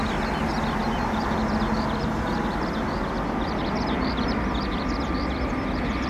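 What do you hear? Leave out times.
Distant De Havilland Canada Dash 8-400 on final approach: the steady drone of its two Pratt & Whitney PW150A turboprops and six-blade propellers, growing slowly louder as it nears.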